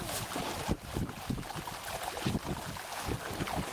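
Many fish thrashing at the surface of a pond, a continual irregular patter of splashes, with wind buffeting the microphone.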